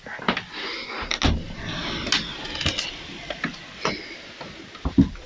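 Handling and movement noise: scattered light clicks and knocks with a few dull thumps and some rustling, as a handheld phone camera is carried through a dark room to a bed.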